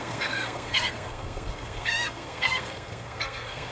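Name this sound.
bird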